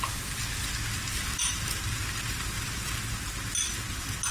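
Beaten eggs, zucchini and onion sizzling in a hot oiled frying pan as the eggs go in: a steady frying hiss, with three sharp clicks.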